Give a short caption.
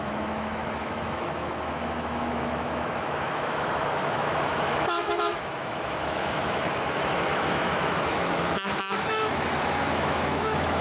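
A convoy of vintage Brockway heavy trucks passing close by at road speed, their engines running under load with tyre and road noise, and truck horns sounding in long steady blasts.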